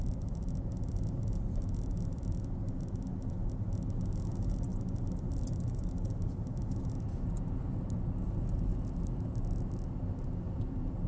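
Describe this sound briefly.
Road and engine noise heard inside a moving car's cabin: a steady low rumble that grows a little louder as the car gathers speed, with faint light rattles.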